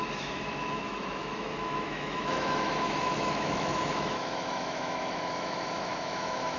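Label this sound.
trailer engine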